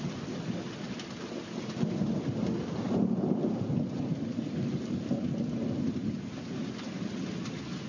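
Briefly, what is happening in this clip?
Thunderstorm: rain falling steadily, with rolling thunder.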